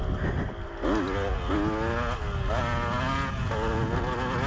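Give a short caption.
KTM 125 SX two-stroke dirt bike engine revving hard, its pitch climbing and falling over and over as the rider works the throttle and gears, with wind buffeting the microphone.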